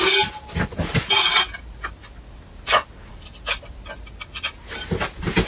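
A scatter of short clicks, knocks and scrapes as round plates are handled and set down on a bare concrete floor. The louder knocks come about half a second in, near one and a half seconds in and near the end.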